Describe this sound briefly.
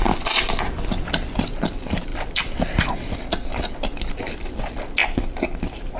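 A person biting kernels off a buttered corn cob close to the microphone and chewing them, a run of short crisp crunches with wet chewing between.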